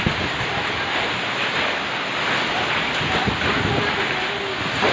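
Hail mixed with rain pelting down on a paved street: a steady, dense hiss of falling stones and water with scattered sharper ticks of single hailstones striking.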